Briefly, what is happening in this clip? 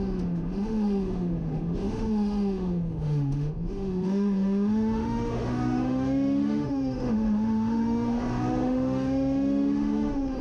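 Rally car engine heard from inside the cockpit.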